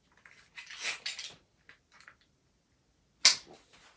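Torque wrench and bits being handled: soft rustling and light clatter about a second in, then a single sharp click about three and a half seconds in.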